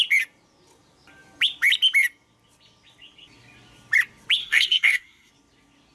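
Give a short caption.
Red-whiskered bulbul singing.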